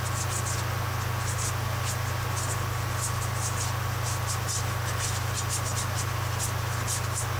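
Paintbrush scratching and dabbing on a painting in quick, uneven short strokes, over a steady low hum.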